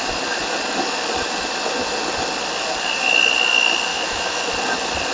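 Electric motor of a homemade cylinder-boring rig running steadily with a high whine while boring out a Honda Dio scooter cylinder. The whine swells briefly a little past the middle.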